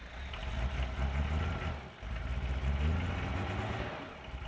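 Toyota HJ47 Troopcarrier's 2H straight-six diesel idling just after starting, its low rumble swelling and dipping a couple of times.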